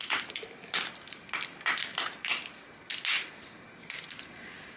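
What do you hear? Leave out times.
Flintknapping: a string of sharp clicks and small pops as little flakes are knocked off the edge of a stone biface held on a leather pad.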